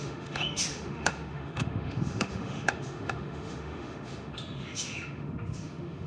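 A metal spoon clicks and scrapes against plastic tubs and feed dishes as grated boiled egg is stirred and portioned out, with a few sharp clicks in the first half. Small cage birds chirp in the background.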